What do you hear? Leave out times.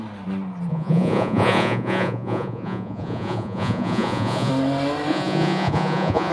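BMW E36 3 Series saloon drifting: its engine is held at high revs for long stretches, the pitch dropping and climbing again a few times as the throttle is worked, over a hiss of spinning, sliding tyres.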